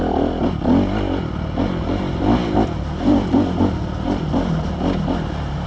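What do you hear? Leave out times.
Honda CRF250R's single-cylinder four-stroke engine revving up and down in quick repeated bursts as the bike is ridden over a rough, rocky trail, with clattering knocks from the bike hitting stones and ruts.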